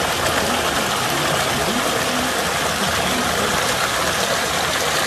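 Steady rush and trickle of running water at a carp pond.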